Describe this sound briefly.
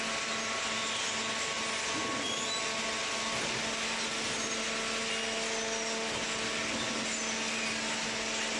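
Fully automatic hydraulic waste-paper baler running: a steady mechanical drone with several held humming tones and no distinct strokes or knocks.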